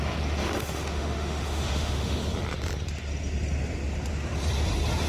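Wind rumbling on the microphone over the wash of small waves on a shingle beach, with a short knock about a second in.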